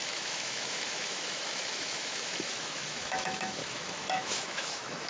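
Ground beef and onion sizzling in butter and oil in a casserole pot, a steady hiss. From about halfway through come several sharp clicks and knocks of the pot being stirred.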